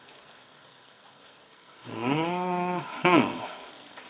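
A man's wordless hum, an appreciative "mmm", held for about a second from about two seconds in, followed by a shorter falling note. Before it there is only faint room tone.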